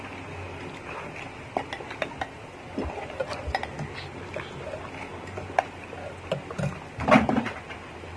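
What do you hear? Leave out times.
A fork and spoon clinking and scraping against a bowl of meatball soup as a person eats.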